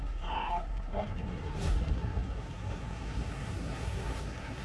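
A motor vehicle's engine running steadily, with a short pitched tone that rises and falls about half a second in and a whoosh about two seconds in.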